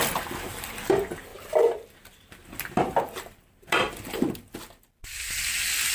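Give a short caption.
Kitchen tap running onto leafy greens in a stainless steel sink as they are rinsed by hand, with rustling and knocks of the wet leaves being handled.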